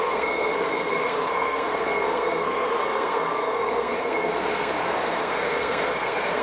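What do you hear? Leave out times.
Ruwac FRV100 air-powered single-venturi vacuum running steadily, a continuous rush of air with a few steady whistling tones over it, as its floor tool sucks up starch and bentonite powder.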